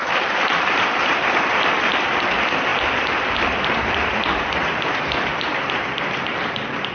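Audience applause, starting suddenly as the introductory speech ends and slowly easing off toward the end.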